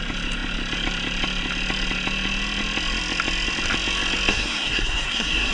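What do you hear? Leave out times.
Dirt bike engine running at low, varying revs while riding over rough ground.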